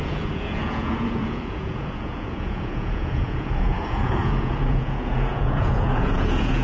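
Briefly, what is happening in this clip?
City street traffic: a steady rumble of cars passing.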